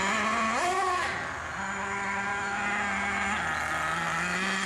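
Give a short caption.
Small nitro engine of an HPI Firestorm RC truck running at a steady pitch.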